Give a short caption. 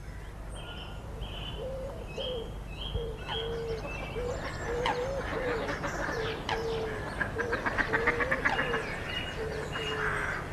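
Birds calling.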